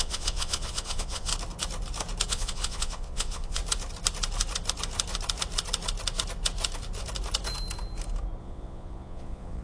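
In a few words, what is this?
typewriter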